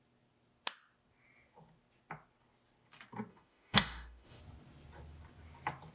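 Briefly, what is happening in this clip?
Small brass telephone hardware being handled and fitted onto a wooden backboard: a series of sharp clicks and taps.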